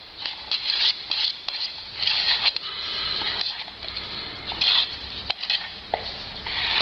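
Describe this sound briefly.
Metal spatula scraping and tapping against the inside of a plastic cup while hand-stirring a geopolymer binder and mica filler paste: an irregular run of soft scrapes and clicks.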